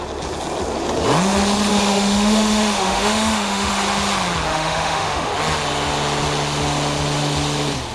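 Joker 6350 brushless electric motor and 16x12 propeller of a large electric RC model plane spinning up hard with a strong steady hum, run in reverse thrust to brake on the runway. The pitch steps down twice and the motor cuts off suddenly near the end.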